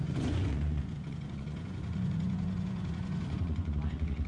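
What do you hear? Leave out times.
Kawasaki D'Tracker 150's single-cylinder four-stroke engine running just after start-up, a steady, fast-pulsing exhaust note.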